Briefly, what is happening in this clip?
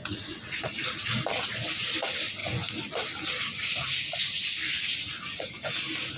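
Fork and knife pricking and scraping the skin of a long green eggplant: scattered small irregular clicks over a steady background hiss.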